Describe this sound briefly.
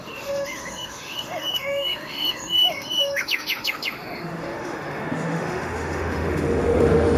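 Birds calling, with repeated high chirps and short notes.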